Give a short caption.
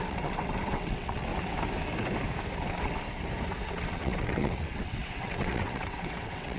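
Wind rushing over the microphone and the tyres of a rigid mountain bike rolling and rattling over dirt singletrack on a fast descent.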